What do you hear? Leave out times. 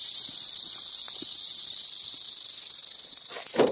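Eastern diamondback rattlesnake buzzing its tail rattle in a defensive warning.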